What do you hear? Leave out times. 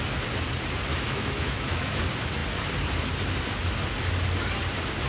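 Steady hissing background noise with a low rumble underneath, unchanging throughout.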